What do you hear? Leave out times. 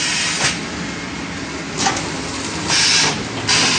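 Automatic side-sealing shrink wrap machine running with a steady hum.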